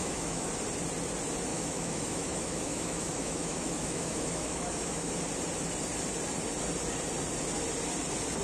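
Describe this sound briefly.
TMS-YW sample yarn warping machine running, its warping drum turning as it winds yarn, with a steady, even rushing noise that does not change.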